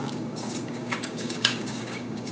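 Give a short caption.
Cardstock being folded by hand along its score lines and pressed flat against a scoring board: irregular light crackles and taps of stiff paper.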